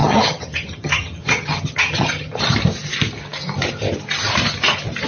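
A pug sniffing and snuffling at a pressed-sinew chew bone held in a hand, mouthing it, in a run of short irregular breathy sounds.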